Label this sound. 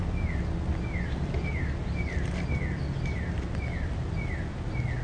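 bird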